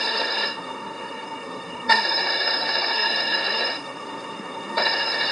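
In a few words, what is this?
telephone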